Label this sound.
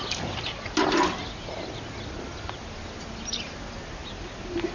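cow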